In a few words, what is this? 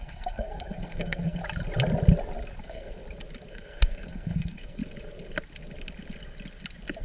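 water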